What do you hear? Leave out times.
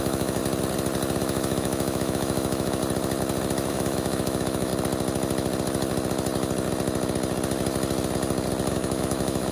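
Homelite Super 2 chainsaw's two-stroke engine running at a fast idle while its carburetor is tuned with a screwdriver. The engine note is steady.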